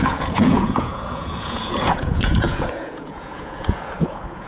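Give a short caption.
Stunt scooter wheels rolling over rough concrete, a steady grinding roll broken by many sharp knocks as the deck and wheels hit the ground and ledges.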